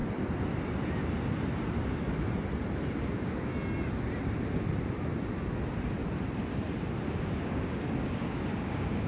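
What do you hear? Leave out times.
Steady rush of wind buffeting the microphone, mixed with the wash of breaking surf.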